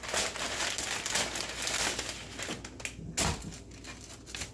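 Parchment paper and aluminium foil crinkling as a raw salmon fillet is dragged with metal tongs from the paper onto a foil-lined baking sheet. There is dense crackling for about three seconds, a single sharp tap about three and a half seconds in, then lighter rustles.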